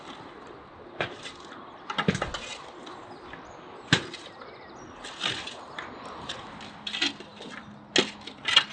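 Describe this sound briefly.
Spades scraping through ash and burnt straw and knocking against the upturned metal buckets of a chicken-under-bucket fire, as the embers are cleared off.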